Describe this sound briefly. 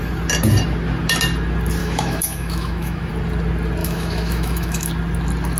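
Hand-held metal lime squeezer being worked.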